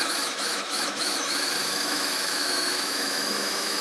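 Bosch cordless drill boring a large hole through a wooden panel with a wide cutting bit. Its motor speed dips again and again under load at first, then runs at a steady whine from about one and a half seconds in.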